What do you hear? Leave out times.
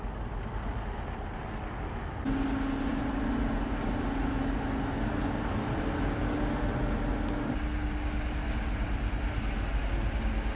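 Steady rumble and hum of ferry engines running.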